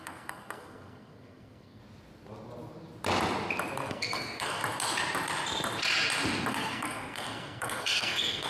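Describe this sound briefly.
Table tennis rally: the ball clicking off bats and table in quick back-and-forth succession, with a few loose bounces before it and scattered bounces afterwards.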